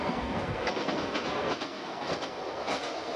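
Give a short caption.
Passenger train approaching and passing close by at speed.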